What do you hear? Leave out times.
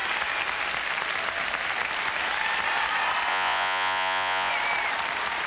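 A large audience applauding steadily, with a few scattered cheers rising over the clapping.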